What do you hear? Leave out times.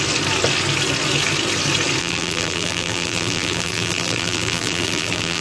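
Steady hiss, with a faint low hum underneath and a few faint clicks.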